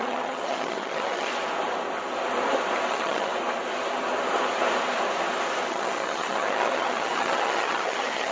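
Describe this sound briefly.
Sea water rushing and splashing along the hull of a moving catamaran, a steady wash without a break.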